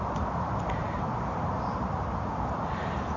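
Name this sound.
ambient noise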